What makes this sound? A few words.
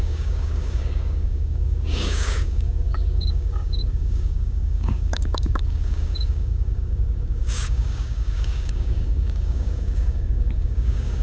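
camera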